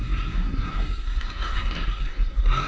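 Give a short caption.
Wind rumbling on the microphone out on open sea, with water lapping and splashing around a stand-up paddleboard.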